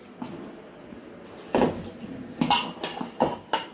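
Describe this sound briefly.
Steel ladle scraping and clinking against a metal cooking pot while mutton curry is scooped out onto rice. Scattered single knocks and scrapes.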